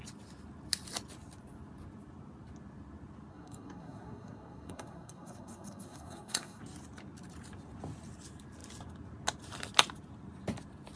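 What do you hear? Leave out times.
Paper and plastic stickers being handled, peeled and pressed onto a clear plastic sheet.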